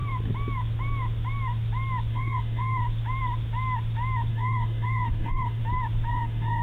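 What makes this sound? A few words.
animal call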